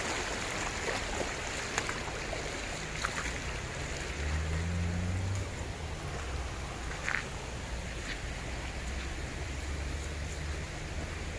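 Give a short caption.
Shallow stream rushing and splashing steadily over stones and small rapids.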